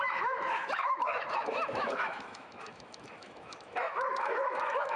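A pack of dogs yipping and barking over one another, excited at play. The calls come in two bursts with a quieter lull in the middle.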